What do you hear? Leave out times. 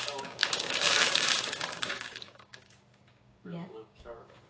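Froot Loops cereal poured from the box's liner bag into a bowl, with crinkling and rattling.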